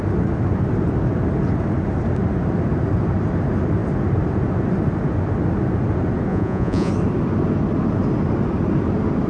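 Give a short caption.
Steady cabin noise of an Airbus A330-900neo in flight, an even rush of airflow and engine sound.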